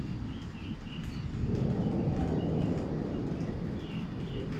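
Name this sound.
ambient rumble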